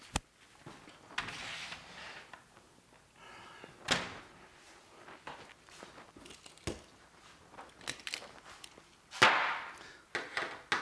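Scattered knocks, thuds and clatter of tools and an aluminium saw track being handled and set down on a plywood worktable, the loudest knock about nine seconds in.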